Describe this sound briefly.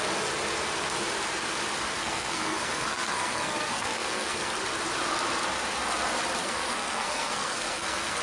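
Diced beef with peppers and onions sizzling steadily on a hot flat-top griddle.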